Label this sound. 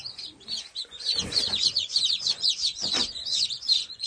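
chicks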